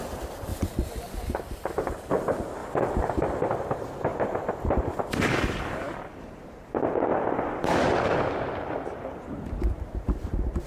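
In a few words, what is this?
firework shell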